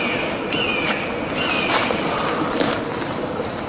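A bird calling repeatedly in the woods: a few short, high, slightly falling calls in the first half, faint, with a few light ticks or twig snaps.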